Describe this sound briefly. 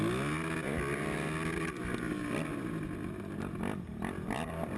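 Honda TRX450R's single-cylinder four-stroke engine revving up and down with the throttle as the quad races a dirt flat track, heard from on board.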